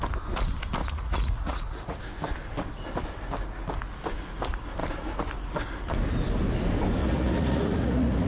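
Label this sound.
footsteps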